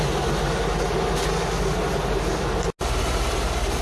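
GMC pickup truck's engine idling steadily, heard close by. The sound cuts out for an instant about three seconds in.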